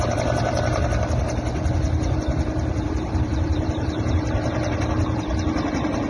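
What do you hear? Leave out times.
Air ambulance helicopter lifting off and flying away: rapid, even rotor-blade chop over engine noise.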